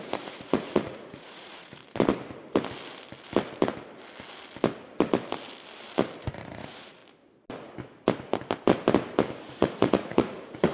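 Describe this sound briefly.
Fireworks going off in rapid clusters of sharp pops and crackles.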